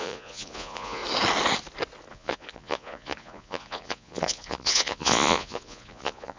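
Close-up eating of spicy beef Yukgaejang cup ramen: two long slurps of noodles, about a second in and about five seconds in, with rapid chewing and mouth clicks between them.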